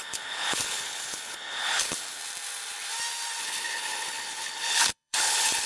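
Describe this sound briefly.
MIG welder crackling in short runs on steel, over the steady hiss and whine of sanders working on sheet metal.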